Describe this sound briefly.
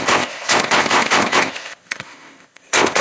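AR-15 rifle in 5.56 fired semi-automatically in rapid strings of shots with short pauses between them. In several strings, especially the last few, hits on steel targets leave a metallic ringing between the shots.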